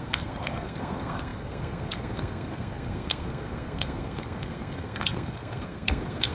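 Tabby kitten eating wet tuna cat food from a plastic bowl: faint, irregular wet smacking and clicking chews, about one or two a second.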